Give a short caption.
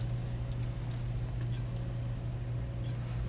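Steady low machinery hum on a construction site.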